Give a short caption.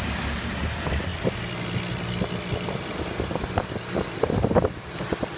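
Tuk-tuk's engine running as it rides through city traffic.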